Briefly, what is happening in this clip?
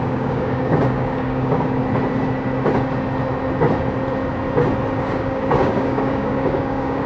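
Interior running sound of a JR East E131 series 600 electric multiple unit, heard from its motor car MoHa E131-614 while under way between stations. The traction motors give a steady hum with a higher tone above it, and short clicks come from the wheels on the track.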